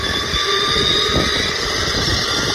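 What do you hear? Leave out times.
Electric RC scale Bell 222 helicopter, built on an Align T-Rex 700 and fitted with a sound module, spooling up on the ground: several whines climb steadily in pitch as the main rotor starts to turn, over a steady rushing noise.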